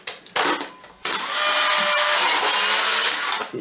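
A few plastic clicks as the Polaroid 1000's film door is snapped shut. About a second in, the camera's motor whirs steadily for about two seconds, ejecting the black cardboard dark slide from the freshly loaded film pack.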